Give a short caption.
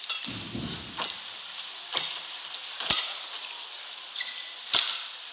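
Badminton rally.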